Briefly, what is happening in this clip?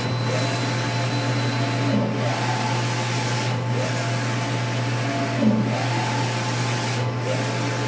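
Large-format printer with an XP600/DX11 printhead printing.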